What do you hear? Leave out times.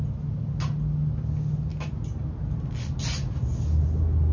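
Butane gas canisters and their packaging being handled on a table.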